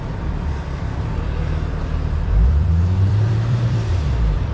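A motor vehicle's engine passes close by on the street, its low hum rising in pitch and then falling away over about two seconds, starting around two and a half seconds in. Under it runs a steady low rumble of city traffic.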